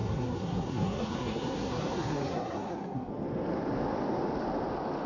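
Sea surf breaking and washing up a pebble beach, a steady low rumble with the foam hissing over the stones; the hiss drops briefly about three seconds in as the next wave surges in.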